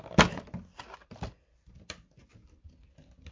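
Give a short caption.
Clear plastic packaging crinkling and tearing in irregular crackles and clicks as a trading card collection box is unpacked.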